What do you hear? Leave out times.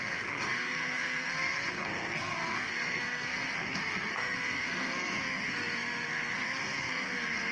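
Onboard sound of a Sakura D4 RC drift car: its electric motor and drivetrain whine, with the pitch dipping and climbing again and again as the throttle is worked through the drifts.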